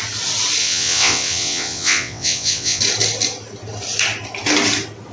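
Drain-cleaner powder poured from a torn sachet into a blocked bathroom floor trap: a soft hiss for about two seconds, then several faint rustles and clicks.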